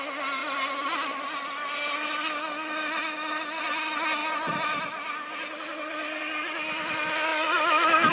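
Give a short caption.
Radio-controlled racing speedboat engines running at high revs, one high-pitched drone whose pitch wavers up and down as the boats race around the course.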